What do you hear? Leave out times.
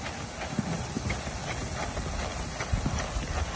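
Hoofbeats of a grey Andalusian stallion moving under a rider on arena sand, a steady run of dull thuds.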